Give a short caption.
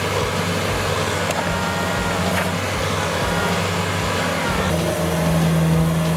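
Diesel engine of a Kubota DC70 crawler combine harvester running steadily at working speed.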